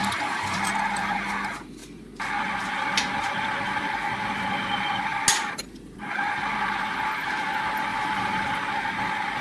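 Mini milling machine running, its spindle drilling and boring a hole in an aluminium block: a steady motor whine with cutting noise, broken off briefly twice, at about two and six seconds in.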